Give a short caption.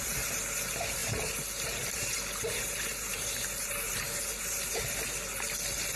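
Water and small raw anchovies being swished and rubbed by hand in a plastic colander to wash off their scales, over a steady hiss of running water, with a few faint ticks.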